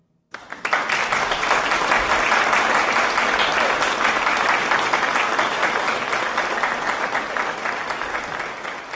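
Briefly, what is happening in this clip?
The last chord of a wind ensemble dies away.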